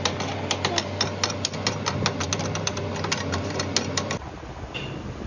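Metal-working lathe running with a steady low hum and a rapid, irregular clicking rattle while it turns a truck differential pinion. About four and a half seconds in, the sound cuts abruptly to a quieter, duller noise.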